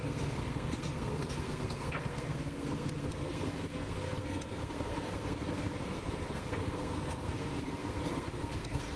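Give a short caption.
Petrol engine of a construction material hoist idling steadily, its pitch even throughout, with a few faint clacks as concrete blocks are loaded into the hoist cage.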